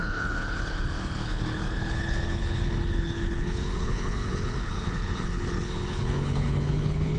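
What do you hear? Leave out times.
1999 Honda VFR800's V4 engine running under load through a chicane and onto a straight. Its pitch climbs gradually as the bike accelerates.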